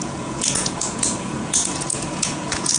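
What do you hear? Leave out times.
Plastic packaging crinkling and rustling while small plastic shaver parts are handled, with light clicks and taps throughout.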